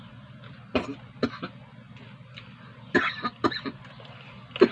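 A man biting into and chewing a homemade shawarma in lavash, close to the microphone: groups of short, sharp wet smacks every second or so.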